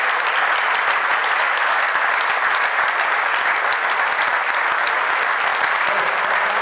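Audience applauding: a steady wash of many hands clapping.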